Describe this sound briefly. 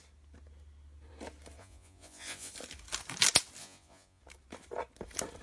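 Thin plastic shrink-wrap being torn and pulled off a phone box, crinkling and crackling.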